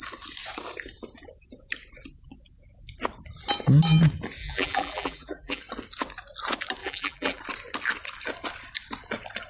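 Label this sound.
insects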